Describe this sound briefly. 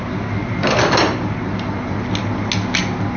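Metal hand tools being handled.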